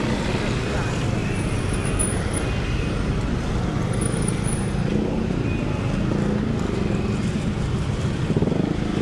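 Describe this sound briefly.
Close-range street traffic: motorcycle and car engines running and passing in a steady low rumble.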